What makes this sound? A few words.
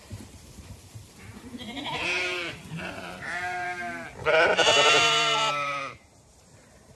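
sheep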